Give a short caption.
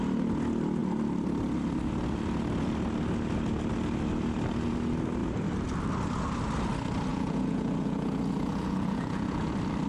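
Briggs & Stratton LO206 four-stroke single-cylinder kart engine running hard at racing speed, its pitch wavering up and down as the throttle comes on and off through the corners.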